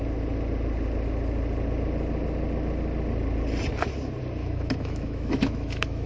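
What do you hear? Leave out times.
Car engine idling with the manual gearbox in neutral, with a friction noise from the gearbox and gear lever. A few sharp clicks break through the steady hum.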